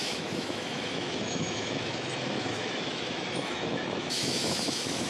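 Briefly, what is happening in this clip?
Steady noise of a busy city street: traffic running past a crowded sidewalk.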